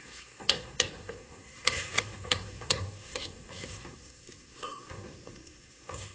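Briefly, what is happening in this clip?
Ground turkey sausage sizzling in a stainless steel pot.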